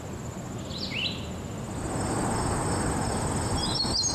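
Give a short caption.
A string of short, falling bird calls, often in pairs, over a steady high insect whine.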